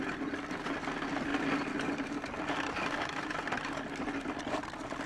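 Hard plastic wheels of a toddler's ride-on tricycle rolling over an asphalt road, a steady grinding rattle.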